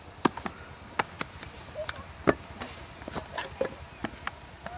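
Irregular sharp taps and knocks, about three a second, as a flat metal scraper is worked against sun-drying green mud bricks; the loudest tap comes about two and a half seconds in. A steady high insect drone runs underneath.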